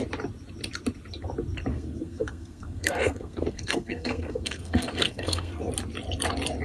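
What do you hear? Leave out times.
Soft, close-up chewing of mouthfuls of chicken pozole with hominy, with small wet mouth clicks throughout. A metal spoon tapping and scraping in a ceramic soup bowl.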